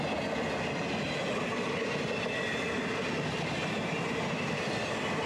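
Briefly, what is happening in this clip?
Double-stack intermodal container cars rolling past close by.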